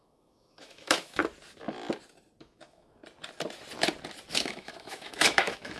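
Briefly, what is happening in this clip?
A cardboard toy box with a clear plastic window being opened and handled: irregular rustling, crinkling and scraping of cardboard and plastic packaging.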